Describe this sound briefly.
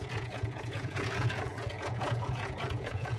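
Cement mixer running steadily, its motor and drum gearing droning as the drum turns a load of wet laundry in water.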